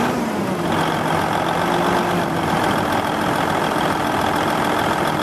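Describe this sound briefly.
Cummins N14 Celect inline six-cylinder turbo diesel idling steadily.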